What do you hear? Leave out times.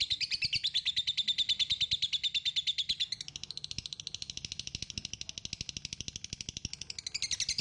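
Fischer's lovebird singing a long 'ngekek'.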